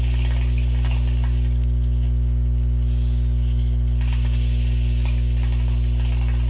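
Hookah being smoked: two long draws on the hose bubbling the water in the base, the first ending about two seconds in and the second starting about four seconds in. A steady electrical hum runs underneath and is the loudest sound.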